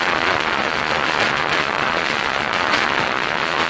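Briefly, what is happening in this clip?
Steady wind rush on the microphone of a camera mounted on a motorcycle riding at speed, mixed with road noise.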